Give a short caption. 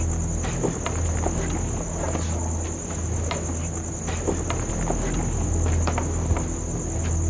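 Crickets trilling in one steady high note over a low hum, with scattered small sharp clicks.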